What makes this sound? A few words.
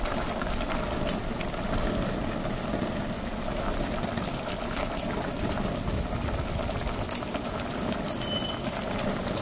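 cricket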